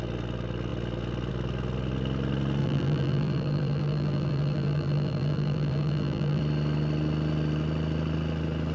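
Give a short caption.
A motor vehicle's engine running steadily at a low, idle-like speed.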